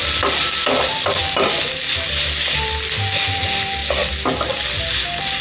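Scrambled egg and shredded carrot sizzling in oil in a hot non-stick frying pan, a steady high hiss, while a wooden spatula stirs them. The spatula knocks sharply against the pan a few times, mostly in the first two seconds and once near the end.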